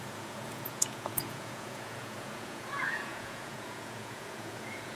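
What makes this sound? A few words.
clicks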